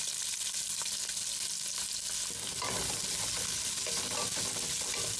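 Sliced red onions sizzling in hot olive oil in a pot, a steady hiss as they sauté. From about two and a half seconds in, a wooden spatula stirs them, adding light scrapes and clicks against the pot.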